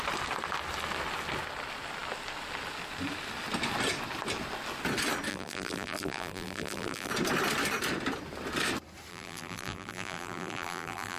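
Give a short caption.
A raft trailer being hauled over a rocky gravel bar.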